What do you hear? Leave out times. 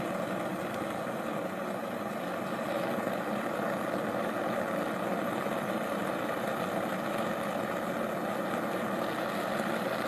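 Propane forge burner, a homemade 3/4-inch pipe burner, running with a steady rush of gas flame.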